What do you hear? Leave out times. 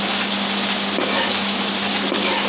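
Kitchen knife slicing a tomato on a wooden cutting board.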